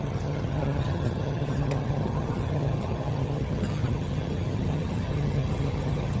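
Indian Railways express train running at speed, heard from inside the coach: a steady low rumble of wheels on rail with a few faint clicks.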